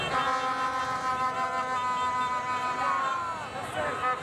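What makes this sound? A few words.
car horn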